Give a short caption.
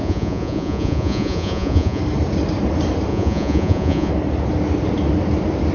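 MTR M-Train electric metro car running at a steady speed through a tunnel, heard from inside the car: a continuous rumble of wheels on rail with a steady low hum.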